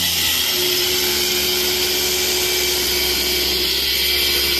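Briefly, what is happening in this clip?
Angle grinder grinding a metal bracket clamped in a vise.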